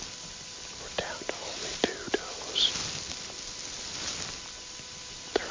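A person whispering softly, with a few short, sharp clicks in between.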